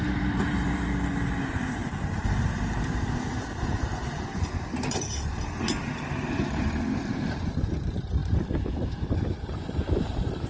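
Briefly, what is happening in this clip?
Tractor engine working.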